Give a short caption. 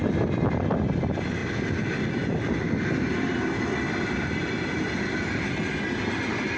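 Freight train of flatcars loaded with long welded rails rolling past close by, a steady loud noise of wheels on rails.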